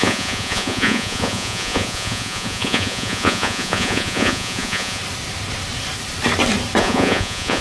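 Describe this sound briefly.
Shallots, tomatoes and green chillies sizzling in oil in a clay pot while a metal spatula stirs and scrapes them in repeated strokes.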